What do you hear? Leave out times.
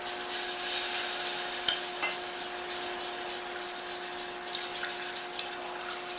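Milk pouring in a thin stream into a butter-and-flour roux in a stainless steel saucepan while a wire whisk stirs it: a soft, steady pouring and stirring sound.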